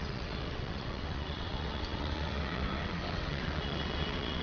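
Steady road traffic noise from a busy flyover: cars and trucks running past below in a continuous rumble.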